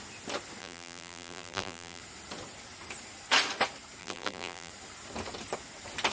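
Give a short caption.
Irregular knocks, clatters and scrapes of bamboo being handled on a bamboo floor.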